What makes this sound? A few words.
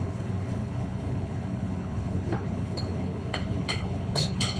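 cooking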